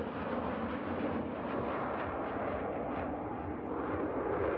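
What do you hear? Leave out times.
Military jet flying past.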